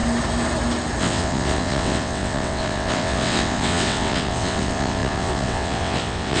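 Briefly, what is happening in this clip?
Diesel freight locomotives in a rail yard. First a BNSF GE C44-9W (Dash 9) locomotive runs past close by with a loud, steady rumble. After a sudden break, Norfolk Southern diesel locomotives approach, their engine sound building steadily, with a high whine rising in pitch.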